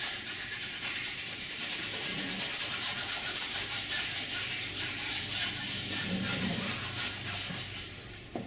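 Paintbrush scrubbing paint onto canvas in quick back-and-forth strokes: a dry, rasping rub about four or five times a second that stops about a second before the end.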